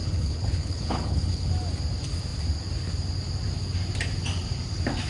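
Insects keeping up a steady, unbroken high-pitched whine, over a low rumble, with a few faint taps.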